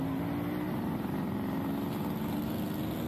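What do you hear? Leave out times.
Honda PCX 150 scooter's single-cylinder engine running at low speed in traffic, with road and wind noise.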